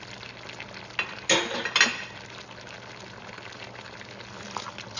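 Goat curry simmering and sizzling in a pot on the stove, over a steady low hum, with a few sharp knocks in the pot between a half and one and a half seconds in.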